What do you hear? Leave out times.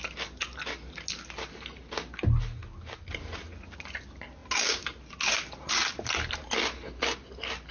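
Close-up crunching and chewing of raw celery stalks.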